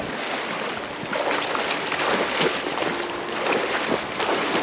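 Mountain creek water rushing steadily, with many small splashes throughout.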